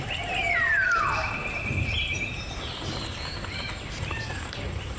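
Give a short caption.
Wild birds calling.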